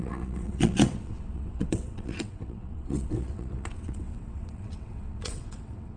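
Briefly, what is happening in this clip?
Clicks and knocks of Walther P22 pistol parts being handled and fitted together during reassembly.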